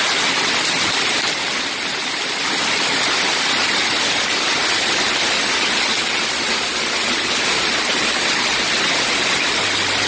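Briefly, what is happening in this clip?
Hailstorm.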